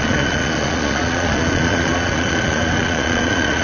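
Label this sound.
machine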